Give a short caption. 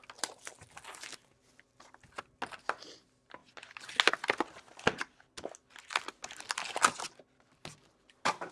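A sealed cardboard hockey-card box being torn open, and its paper filler and wrapped card packs crinkled and handled in irregular bursts of tearing and rustling.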